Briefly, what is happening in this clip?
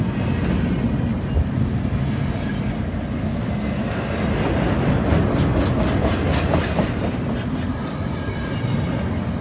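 Double-stack intermodal well cars of a freight train rolling past: a steady rumble of steel wheels on the rails with the clickety-clack of trucks passing over the track.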